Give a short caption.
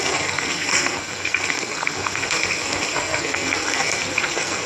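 Rice boiling in chicken stock in a pot: a steady bubbling with scattered small pops as the liquid cooks down.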